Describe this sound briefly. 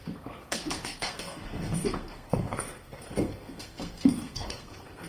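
Dogs play-fighting.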